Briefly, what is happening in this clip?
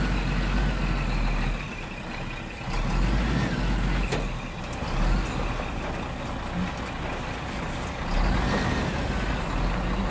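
Heavy truck and construction-machine engines running with a deep, steady sound, with occasional squeals and knocks.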